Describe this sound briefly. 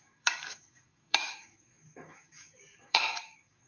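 A spoon clinking and scraping against a plate and a glass bowl as chopped tomato is spooned into the egg mix.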